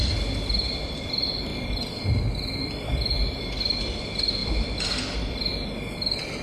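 A faint, regular high-pitched chirp repeating about twice a second, with a few dull low thumps about a second and two seconds in.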